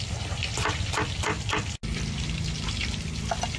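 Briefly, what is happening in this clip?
Kitchen knife chopping vegetables on a wooden cutting board: scattered sharp knocks, sometimes a quick run of several, over a steady low background hiss.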